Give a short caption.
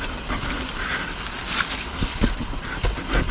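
Mountain bike riding down a dirt trail: a continuous rumble of tyres over the ground, with frequent clattering knocks as the bike rattles over bumps, and wind on the microphone.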